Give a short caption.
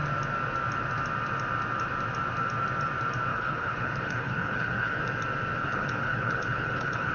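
Steady high-pitched whine over a constant hiss from an ultrasonic oscillation and measurement rig, a probe-driven container.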